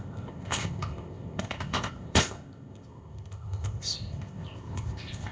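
Irregular metallic clicks and taps from a ratchet wrench and extension being worked in the spark-plug wells of a Chevy 1.6 engine, with one sharp clink about two seconds in.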